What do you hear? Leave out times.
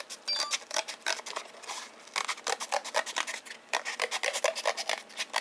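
Paper scissors cutting through corrugated cardboard: a rapid crackle of snips in two long runs.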